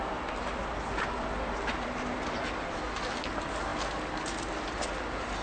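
Open-air ambience of faint, indistinct voices of people nearby, with a low steady rumble and a few sharp clicks and steps on stone paving scattered through it.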